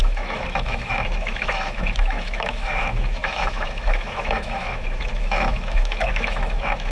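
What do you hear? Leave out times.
Sprint kayak paddling heard from a camera low on the boat: the Braca paddle blade splashes into the water close by on stroke after stroke, over constant water rushing and lapping against the hull and a steady low rumble.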